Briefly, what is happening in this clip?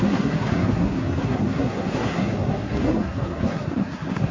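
Long BNSF intermodal freight train of double-stack container cars and trailer flatcars rolling past. Steel wheels on rail make a steady rumble with repeated clicking.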